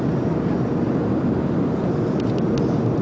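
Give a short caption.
Jet airliner cabin noise heard from a window seat: the engines and rushing airflow make a steady low rumble while the plane descends toward landing.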